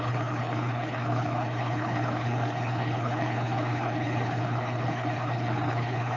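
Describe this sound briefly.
Precision Matthews PM-1440GT metal lathe running, a steady, even motor and gear hum.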